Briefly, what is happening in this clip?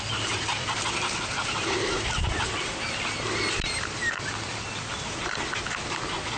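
Puppies playing, making small dog sounds in short, repeated bits, with scattered sharp clicks and rustling.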